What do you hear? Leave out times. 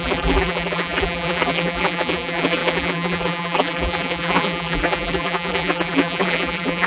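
Steady rain, an even hiss dotted with many small individual drop hits.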